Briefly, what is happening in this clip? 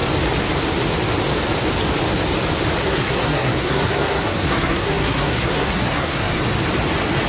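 River water pouring over a low weir and churning in the pool below, a steady rushing noise.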